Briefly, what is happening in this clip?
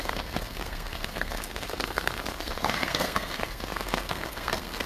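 Steady heavy rain pattering on an umbrella held close over the phone, a dense, even patter of many individual drops.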